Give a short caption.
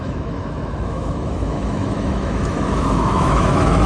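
A road vehicle passing by.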